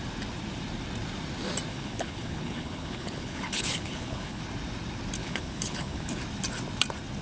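Fork stirring beans and mushrooms in a metal camping pan, clinking and scraping against the pan several times, with a longer scrape about three seconds in. A steady low rumble underlies it.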